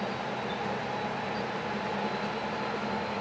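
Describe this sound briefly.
VTA light rail train running between stations, heard from inside the car: a steady rumble of wheels on the rails.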